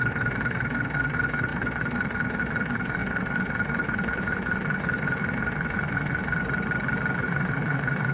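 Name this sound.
lathe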